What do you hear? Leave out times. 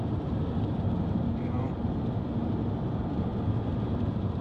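Road and vehicle noise over a steady rumble of wind on the microphone.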